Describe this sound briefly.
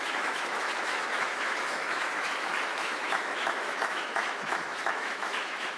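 Audience applauding: many people clapping, starting suddenly and holding steady.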